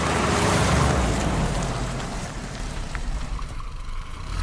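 A vehicle engine sound running steadily with a low hum, under a rushing noise that is loudest in the first two seconds and then thins out.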